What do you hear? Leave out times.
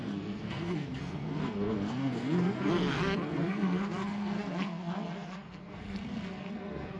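Several 125cc two-stroke motocross bikes revving hard around the track, their engine notes repeatedly rising and falling as riders throttle through the corner and over jumps.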